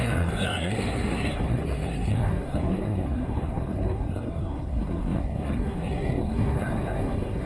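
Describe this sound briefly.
Wind from a paraglider's forward flight buffeting the camera microphone: a steady, loud low rumble of rushing air.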